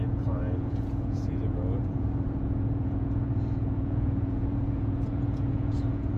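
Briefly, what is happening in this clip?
Cabin sound of a GMC Sierra 1500's 6.2-litre V8 pulling steadily in sixth gear at light throttle up a grade while towing a heavy travel trailer, blended with road and tyre noise. The drone is even throughout, with no shift or change in engine speed.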